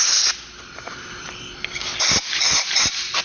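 Compressed-air blow gun hissing, blowing metal chips out of freshly tapped head-stud holes in an engine block. One longer blast at the start, then a quiet spell and several short quick blasts from about two seconds in.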